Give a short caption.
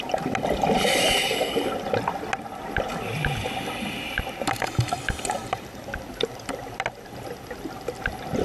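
Scuba diver breathing through a regulator.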